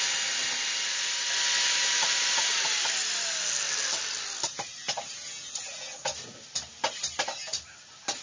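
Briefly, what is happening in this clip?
Electric angle grinder with a thin abrasive disc grinding a steel blade blank: a steady whine over a grinding hiss.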